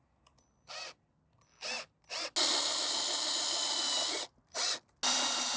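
Cordless drill boring pilot holes through painter's tape into a boat's fibreglass gel coat. Three short trigger blips, then a steady run of about two seconds with a motor whine. After that comes a brief blip, and a steady run again near the end.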